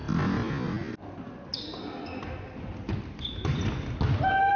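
Indoor volleyball play in an echoing sports hall: sharp slaps of the ball being struck and players' voices. A long, steady high squeal near the end is the loudest sound.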